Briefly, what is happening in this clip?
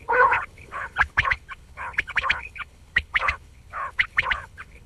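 Quail giving its 'wong wong' call: a long series of short nasal notes, some in quick pairs, with uneven pauses between them.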